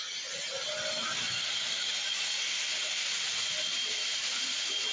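Handheld angle grinder running at full speed just after being switched on: a steady high whine over a loud hiss.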